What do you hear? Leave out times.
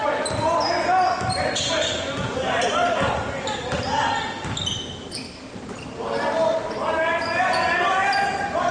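A basketball being dribbled on a hardwood gym floor during play, with indistinct voices of players and spectators throughout.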